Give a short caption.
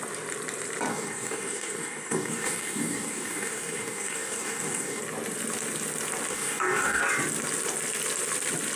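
Raw mutton pieces sizzling as they go into hot oil and whole spices in an aluminium pressure cooker, with a few sharp clinks of the steel ladle and bowl against the pot.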